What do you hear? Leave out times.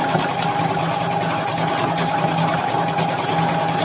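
Usha Janome Memory Craft 450E computerized embroidery machine stitching a design at its set speed of 400 stitches a minute. It gives a steady mechanical hum with a constant tone, broken by a few sharp clicks.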